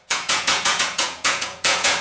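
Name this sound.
hammer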